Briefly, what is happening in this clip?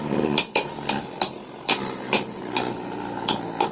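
Two Beyblade Burst spinning tops, Zillion Zeus and Wild Wyvern, clashing in a plastic stadium.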